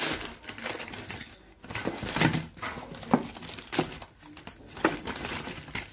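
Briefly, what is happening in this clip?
Plastic shopping bag rustling as groceries are emptied out of it, with tins, pasta packets and cardboard boxes knocking and clattering onto the floor in irregular bursts.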